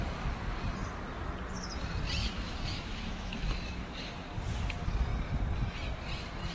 Soundscapes > Urban
20251203 busstop cars people birds annoying stressful
cars, people, stop, bus, annoying, birds, stressful